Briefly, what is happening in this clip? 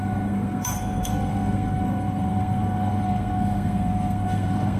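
Ceramic bowls clinking.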